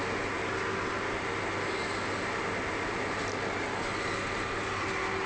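Large enamel pot of soup at a rolling boil on an electric hob, giving a steady, even hiss.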